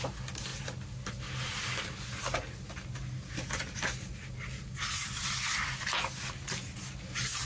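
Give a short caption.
Hands handling a CD album's packaging: irregular clicks and scrapes from the plastic disc tray and cardboard digipak.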